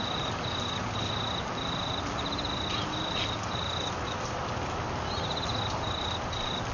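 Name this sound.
insect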